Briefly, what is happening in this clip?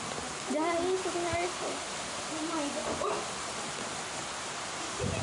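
Heavy tropical-storm rain falling in a steady hiss, with a voice speaking quietly in short phrases over it.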